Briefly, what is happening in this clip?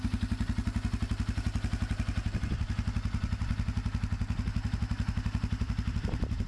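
Polaris Sportsman 500 H.O. ATV's single-cylinder four-stroke engine started with the key.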